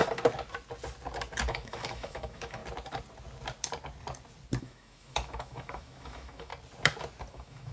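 Hand-cranked Sizzix Big Shot die-cutting machine being turned, its plate sandwich feeding through the rollers as a metal die cuts the paper, with irregular clicks and ticks throughout, the sharpest about a quarter second in.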